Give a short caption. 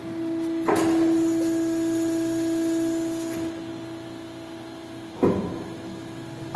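Sumitomo SH450A injection molding machine with its sliding safety gate shut, running a cycle.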